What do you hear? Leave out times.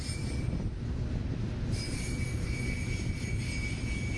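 Double-stack container cars of a freight train rolling past on curved track: a steady low rumble.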